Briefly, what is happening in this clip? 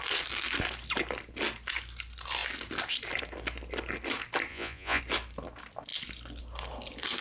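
Chewing of crispy fried corn dogs in cheddar cheese sauce, heard close up: a dense, steady crunching of the breaded batter.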